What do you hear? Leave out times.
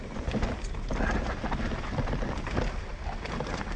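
Mountain bike riding fast down a dirt trail: a steady rush of tyre and wind noise broken by many rattles and knocks as the bike goes over rocks and roots.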